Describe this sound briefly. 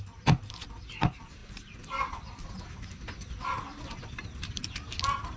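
Cleaver chopping raw chicken on a wooden chopping block: a few scattered knocks.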